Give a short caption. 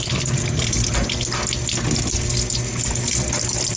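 Brastemp Vantage top-load washing machine filling.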